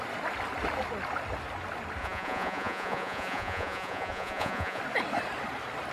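Shallow river flowing fast over rocks: a steady rush of water. Near the end come a couple of short, high shrieks of laughter.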